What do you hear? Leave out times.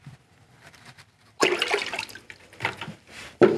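Thin brick-effect facing slips being set by hand and pressed into combed adhesive on a wall: a string of irregular short handling knocks.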